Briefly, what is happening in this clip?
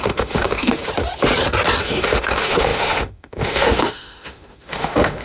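Cardboard packaging being handled: rustling and scraping as a boxed figure is slid out of a cardboard sleeve and its flaps are pulled open, with scattered small taps and clicks.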